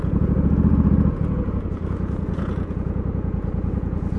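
Honda Africa Twin Adventure Sports parallel-twin engine running while riding, then about one and a half seconds in dropping to a quieter, steady, even idle.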